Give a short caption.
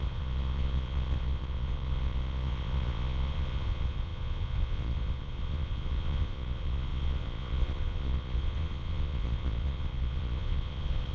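2008 Yamaha Roadliner's V-twin engine running steadily at highway cruising speed, mixed with wind and road noise.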